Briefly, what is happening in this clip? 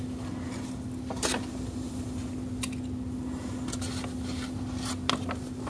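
Sheets of paper handled and swapped now and then.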